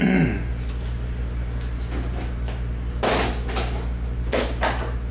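A brief rustle of handling noise at the start, then two sharp knocks about a second apart, over a steady low hum.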